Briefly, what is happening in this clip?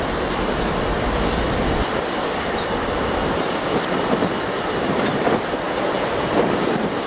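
Wind buffeting the microphone over the steady wash of small harbour waves.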